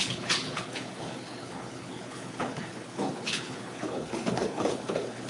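Ragdoll kittens at play: scattered light scrapes, taps and rustles of small paws scampering over a tile floor and a carpet scratching pad, with a busier patch of rustling about four seconds in.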